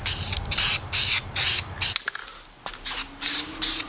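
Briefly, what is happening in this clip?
Aerosol spray paint can hissing in many short bursts.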